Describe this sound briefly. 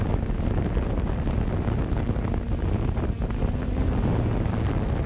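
Small drone's electric motors and propellers humming, heard from the aircraft's own camera, the pitch wavering and shifting as it manoeuvres, under a loud rush of wind on the microphone.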